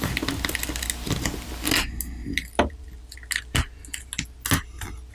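A Samsung Galaxy A11's battery being pried and peeled off its adhesive strips. There is faint crackling for about two seconds, then a sharper click, and then a few light clicks and taps as the loosened battery is lifted out of the metal mid-frame.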